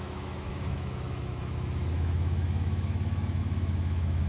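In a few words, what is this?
car engine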